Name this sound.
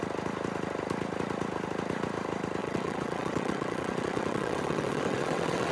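chainsaw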